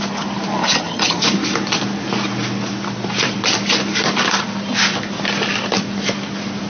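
Tarot cards being shuffled by hand: faint, irregular soft flicks and slides of the cards, busiest around the middle.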